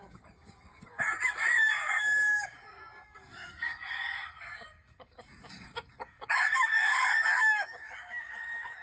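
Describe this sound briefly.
Several gamefowl roosters crowing one after another and overlapping.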